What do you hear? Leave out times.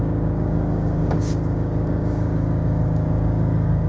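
Steady engine hum at an even speed.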